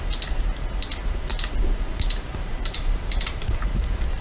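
Computer mouse button clicked repeatedly as checkboxes are ticked: a string of faint, sharp clicks about every half second to a second, many in quick press-and-release pairs, over a faint low hum.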